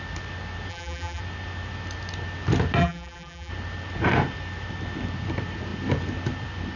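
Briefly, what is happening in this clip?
Plastic K'nex rods and connectors clicking and snapping as they are handled and fitted together: four louder clicks spread through.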